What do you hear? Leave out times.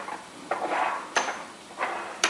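Glass spice jars with plastic lids being picked up, set down and shuffled along a countertop.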